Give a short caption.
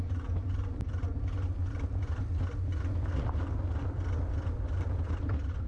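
Riding noise from a WALLKE X3 Pro eBike on a grassy trail: a steady low rumble with many small clicks and rattles.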